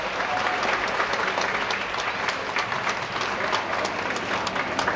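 Church congregation and choir applauding: many hands clapping densely and steadily.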